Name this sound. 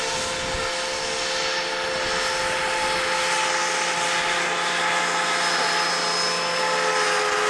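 model boat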